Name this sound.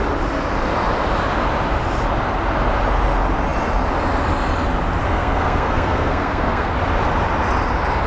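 jet airliner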